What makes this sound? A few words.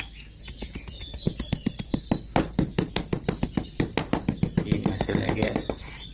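tamping block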